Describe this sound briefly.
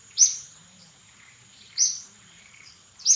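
Forest ambience.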